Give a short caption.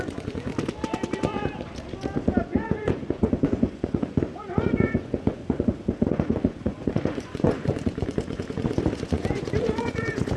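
Paintball markers firing in rapid streams of shots, several at once. Players' voices call out between and over the shots.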